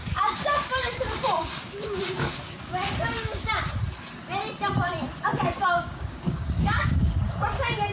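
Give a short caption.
Children's voices calling out and squealing at play, with low thumps from bouncing on a trampoline mat scattered through.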